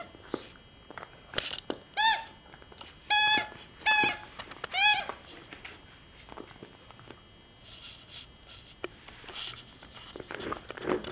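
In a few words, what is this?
squeaky toy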